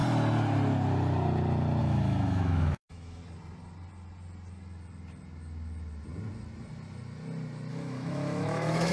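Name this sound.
car engine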